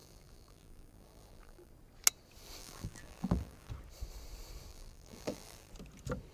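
A landing net's handle and hoop knocking against the boat deck as it is pulled out and swung into position. There is a sharp click about one and a half seconds in, then a handful of dull thumps, the loudest about halfway through, over a low rumble.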